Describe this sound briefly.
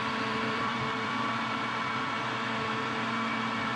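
Moulinex countertop blender running steadily, blending strawberries and lemon juice, a constant motor whine.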